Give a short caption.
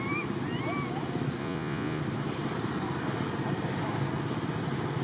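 Steady low wind noise on the microphone.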